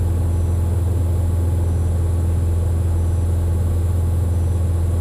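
Steady low drone of a Cirrus SR20's four-cylinder engine and propeller in flight, an even hum with no change in pitch.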